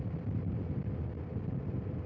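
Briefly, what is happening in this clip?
Wind buffeting the microphone on a moving Honda CRF250 Rally, with the bike's single-cylinder engine running steadily underneath at an even riding pace.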